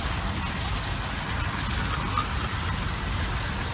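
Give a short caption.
Battery-powered Trackmaster toy train running along plastic track through shallow pool water, a steady noisy rumble and hiss.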